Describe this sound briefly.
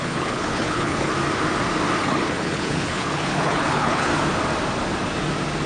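Street traffic ambience on a wet road.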